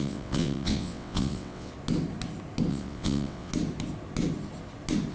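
Stylus tapping and writing on a tablet: a series of sharp, short clicks, roughly two a second.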